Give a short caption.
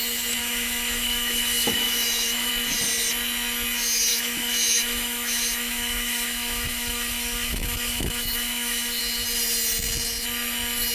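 Electric bench grinder running with a steady hum.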